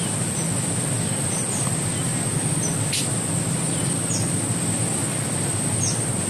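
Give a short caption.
A steady, high-pitched insect trill over faint outdoor background noise, broken by a few sharp clicks.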